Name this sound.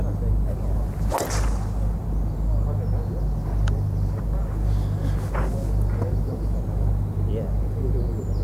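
golf club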